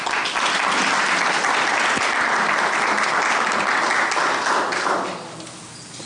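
Audience applauding for about five seconds, then dying away.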